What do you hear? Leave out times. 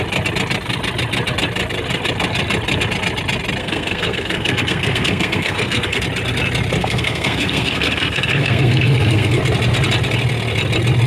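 Small fishing boat's engine running steadily at low speed.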